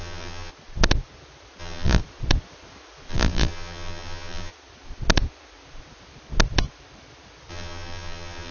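Computer mouse button clicking: five pairs of sharp clicks, each pair a quick press and release.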